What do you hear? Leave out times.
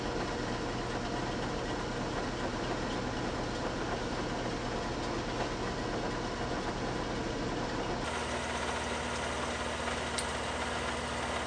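Benchtop milling machine running.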